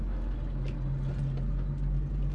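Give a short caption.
Motorboat engine running steadily as the boat reverses off its trailer into the water.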